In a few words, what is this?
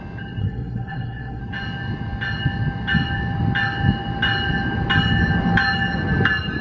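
train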